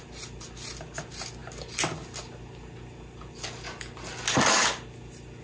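Scissors cutting through frayed old seat belt webbing: faint snips and rubbing, with a sharp click about one and a half seconds in and a louder rustling swish about four and a half seconds in.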